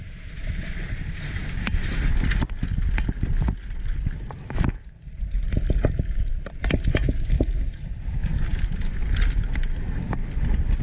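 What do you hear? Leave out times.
Mountain bike descending a dirt trail at speed: tyres rumbling over the ground, constant wind buffeting the microphone, and frequent sharp rattles and clacks from the chain and bike over bumps.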